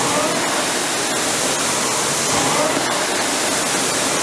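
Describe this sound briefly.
Concept2 indoor rower's air-braked flywheel fan whooshing steadily under a hard interval.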